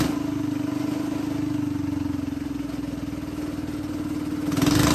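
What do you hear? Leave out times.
Pull-started single-cylinder small engine, converted to run on hydrogen and here fed an engine-oil and petrol mix, catching after a few pulls and running steadily. Later its speed rises and falls unevenly.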